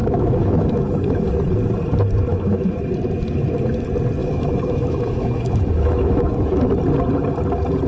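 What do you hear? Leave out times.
Underwater noise during helmet diving: a loud, steady, muffled low rumble of water and pumped air around a submerged camera.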